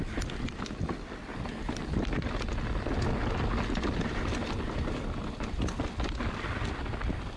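Mountain bike riding down a dirt trail: wind buffeting the microphone over a steady rumble, with frequent sharp clicks and rattles as the bike goes over bumps.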